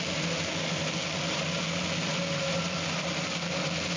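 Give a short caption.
A steady machine hum over a constant rushing noise.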